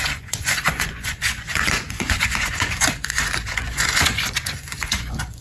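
Thin cardboard mailer being torn open by hand along its perforated tear line, a run of uneven ripping and paper rustling that dies away near the end.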